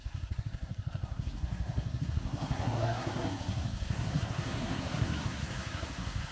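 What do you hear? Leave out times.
Off-road 4x4 engines revving up and easing off as the vehicles push through deep mud, over a steady low engine rumble.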